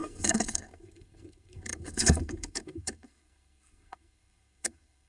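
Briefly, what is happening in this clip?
A barn owl and a female kestrel scuffling inside a wooden nest box.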